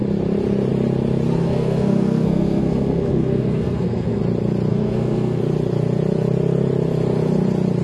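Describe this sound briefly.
Motor scooter's small engine running steadily while being ridden, its pitch wavering up and down a little with changes in speed.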